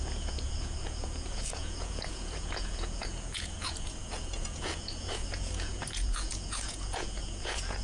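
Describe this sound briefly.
Close-miked chewing of soft pav bhaji and bread roll, with many small wet mouth clicks and smacks scattered throughout.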